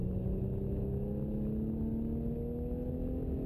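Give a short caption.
Porsche 964's air-cooled flat-six engine under hard acceleration, heard from inside the cabin.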